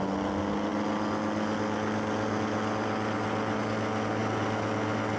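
Powered paraglider's (paramotor's) engine and propeller running at a steady, even pitch, heard loud and close from aboard the aircraft in flight.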